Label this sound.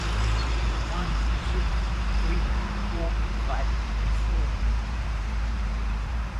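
vehicle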